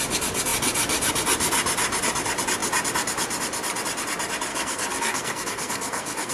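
Prismacolor colored pencil shading on Bristol paper: a faint, scratchy rubbing in quick, even back-and-forth strokes, several a second, laid on with light pressure.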